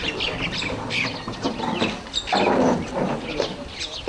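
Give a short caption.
Birds chirping and chickens clucking.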